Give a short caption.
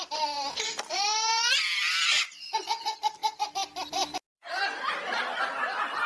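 High-pitched laughter in a fast run of repeated ha-ha pulses.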